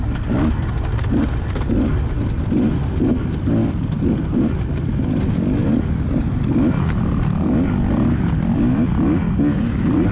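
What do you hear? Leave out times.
Off-road dirt bike engine under way on a race trail, the revs rising and falling again and again with throttle and gear changes.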